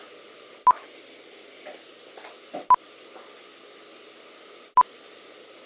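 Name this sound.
beep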